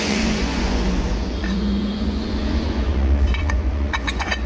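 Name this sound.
metal parts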